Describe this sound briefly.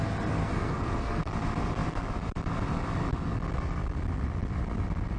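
Honda MSX125SF's single-cylinder engine running on the move, with wind and road rush.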